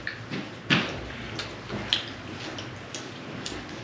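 Scattered small clicks, taps and soft rustles of people eating a meal by hand, plates and bread being handled, over a low steady hum. The sharpest taps come about a second in and again about two seconds in.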